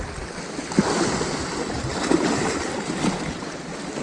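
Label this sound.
sea waves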